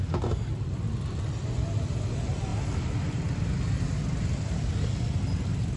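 Steady low rumble of busy street background noise, with faint voices and one brief clink under half a second in.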